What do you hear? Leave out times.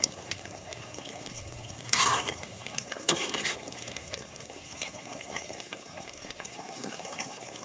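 Beef pieces in spiced coconut liquid bubbling in a cooking pot as the rendang simmers. Three louder short bursts stand out.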